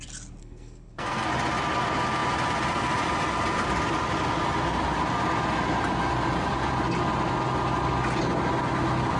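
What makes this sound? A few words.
feed mixer wagon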